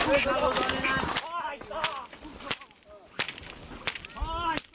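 Men shouting loudly at a pair of draft horses as they haul a log on a sled, then, after a sudden drop in level about a second in, fainter shouts broken by a series of sharp cracks roughly every half second to second.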